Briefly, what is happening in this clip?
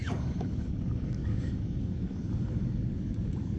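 Steady wind rumble buffeting an outdoor camera microphone.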